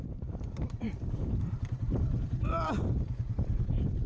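Honda dirt bike engine idling, a steady low rumble mixed with wind on the microphone. About three seconds in, a person gives one short exclamation that rises and falls in pitch.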